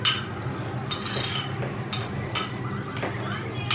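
A metal spoon clinking and knocking against ceramic bowls and a plate during a meal: about seven separate short clinks with a brief ring, the loudest just after the start, over a low steady background hum.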